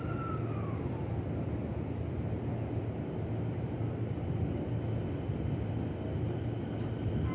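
Rinkai Line 70-000 series electric train standing at a platform with a steady low hum. A brief whistle-like tone rises and falls about half a second in. Near the end the train starts to pull away, and several steady whining tones from its traction motors come in as the sound grows louder.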